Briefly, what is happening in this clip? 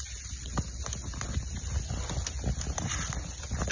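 Wood fire crackling in a small titanium firebox stove.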